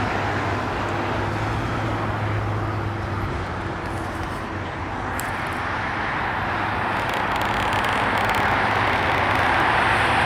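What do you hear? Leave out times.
Steady road-traffic noise from passing vehicles, swelling and fading.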